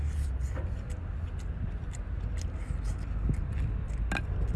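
A man slurping shellfish meat from the shell and chewing, heard as small wet clicks with a stronger slurp about four seconds in, over a steady low rumble.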